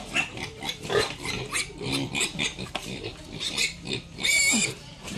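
Piglets grunting and oinking in short, rapid calls, with one loud high squeal about four seconds in.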